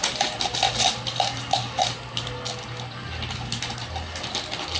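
A metal spoon clinking against a ceramic mug while stirring a drink: a handful of light, ringing clinks in the first two seconds, then quieter stirring.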